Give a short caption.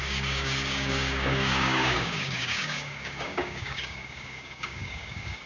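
Wet sanding by hand: sandpaper on a block rubbed back and forth over a resin-coated carbon-fibre mirror cover, smoothing the cured resin coat.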